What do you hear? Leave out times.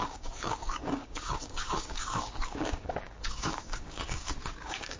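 A person biting and chewing freezer frost.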